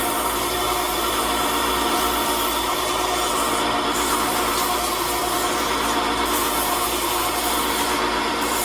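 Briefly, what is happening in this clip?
320-grit sandpaper rubbing against a wooden spinning-wheel bobbin as it turns on a wood lathe, over the steady hum of the lathe's motor.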